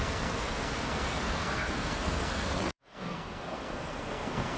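Steady rushing of water on a lazy river. It cuts out abruptly about three seconds in, then returns quieter and slowly grows louder.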